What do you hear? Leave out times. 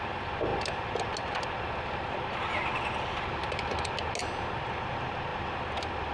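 Scattered metal clicks and clinks of locking pliers working the terminal clamp of a new car battery.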